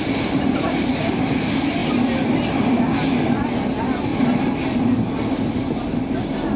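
Stockholm Metro C6 train running at speed, heard from inside the car as a steady rumble, with faint high wheel squeals coming and going.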